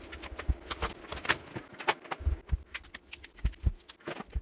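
Cardboard packaging being pulled from a torn paperboard mailer envelope and handled on a wooden desk: irregular scrapes, rustles and light knocks.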